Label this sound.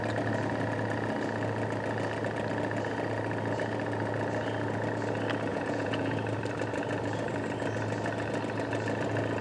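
motor hum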